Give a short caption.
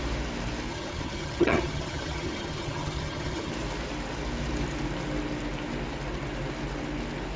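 A spatula stirring and scraping fried masala in a frying pan.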